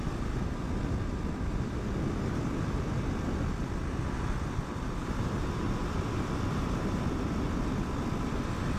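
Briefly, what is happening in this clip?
Suzuki DR250 single-cylinder motorcycle being ridden at road speed: a steady engine note under heavy wind rush.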